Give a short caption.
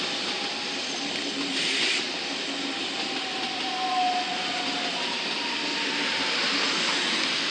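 ICE high-speed train rolling slowly through station points and curves: steady wheel-on-rail rumble and hiss with faint, drifting wheel-squeal tones.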